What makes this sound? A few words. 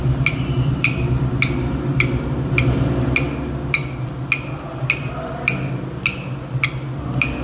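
dripping tap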